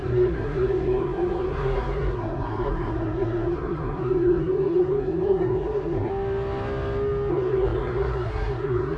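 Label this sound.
car engine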